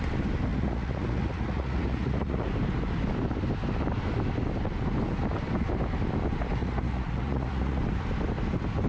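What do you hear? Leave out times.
Steady, loud wind buffeting an action camera's microphone on a road bike ridden at about 30 mph in a racing pack.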